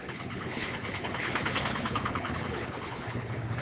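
Street noise with an engine running nearby and voices in the background; a rapid pulsing rattle swells to its loudest about halfway through, and a steady low hum grows stronger near the end.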